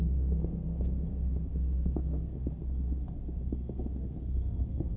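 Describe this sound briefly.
Red junglefowl rooster pecking grain off bare soil: a string of quick, light taps over a steady low rumble.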